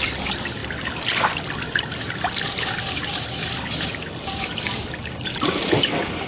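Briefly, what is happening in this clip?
Kitchen faucet running into a sink while a pot is washed: water splashing, with a few clinks and knocks of pots and dishes.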